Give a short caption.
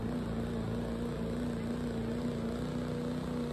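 Open-class diesel pickup truck pulling a weight-transfer sled under full throttle.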